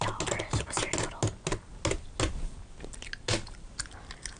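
Mouth clicks and smacks made right at a clip-on microphone, a rapid, irregular string of sharp clicks that thins out after about two and a half seconds, with one louder click about three and a half seconds in.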